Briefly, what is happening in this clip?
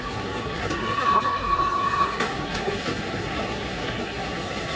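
Freight train of enclosed car-transporter wagons rolling past, its wheels clicking over the rail joints.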